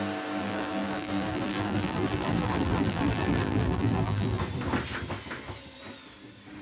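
Samsung front-loading washing machine running with water in the drum: a pulsing motor hum, then the drum turns and the wash rumbles and knocks, loudest around the middle before it eases off.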